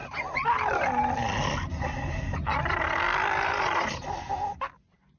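Dog vocalizing in drawn-out calls that waver up and down in pitch, cutting off abruptly about four and a half seconds in.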